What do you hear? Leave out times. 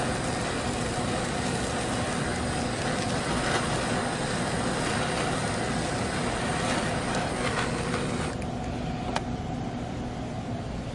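Handheld butane kitchen torch running with a steady rushing hiss as it sears the tops of nigiri sushi, over a steady low machine hum.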